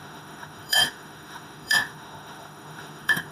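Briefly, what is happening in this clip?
A metal spoon clinking against a glass bowl while raw banana slices in spice powder are stirred and tossed. There are about six sharp, separate clinks.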